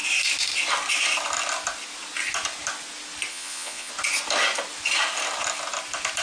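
Light handling sounds at a drill press: scattered clicks, taps and short scrapes as a plywood plate fitted with steel shaft pins is moved on the drill press table and epoxy is dabbed into its holes with a wooden stick.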